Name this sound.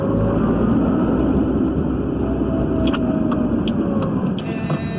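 vehicle engine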